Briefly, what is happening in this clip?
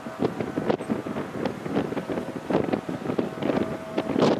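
Strong, gusty snowstorm wind buffeting the microphone in uneven surges, with a faint steady tone running underneath.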